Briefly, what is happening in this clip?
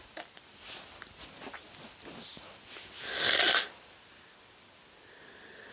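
A boy with a cold sneezing.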